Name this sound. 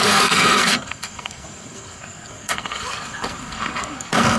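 baking tray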